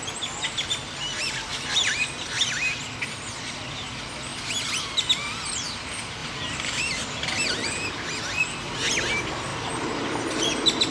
Windsor Park, Austin, TX, USA - Purple Martins at Capital Plaza
Recorded from the sunroof of a 1991 Volvo 940 to cut back on wind noise with a Marantz PMD661 and a pair of DPA 4060s.
7 August 2015, 20:30